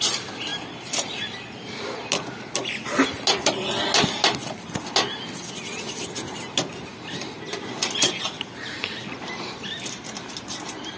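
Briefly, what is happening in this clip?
Scattered light clicks and taps of hands and tools working a phase wire into the tower AC's terminal block, over faint bird chirps in the background.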